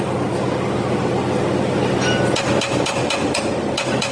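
Hammer strikes: one blow at the start, then from about halfway a quick run of about eight sharp blows, roughly four a second, over a steady low hum.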